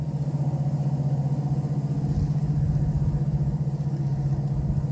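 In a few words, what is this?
engine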